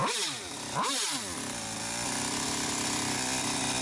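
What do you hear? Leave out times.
RCMK CR600B 57cc twin-cylinder two-stroke engine with a tuned expansion pipe, revved in about five quick throttle blips.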